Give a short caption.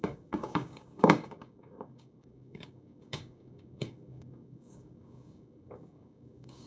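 Things being handled on a wooden desk.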